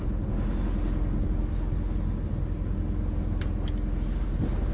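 A fishing boat's engine running steadily, a low rumble with a constant hum, with two short clicks about three and a half seconds in.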